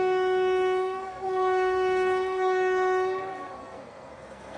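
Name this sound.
train horn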